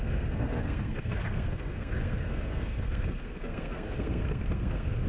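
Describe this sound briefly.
Wind buffeting the microphone and tyre rumble over a rough dirt and gravel track as a mountain bike rides along it: a loud, steady rushing noise, heaviest in the low end.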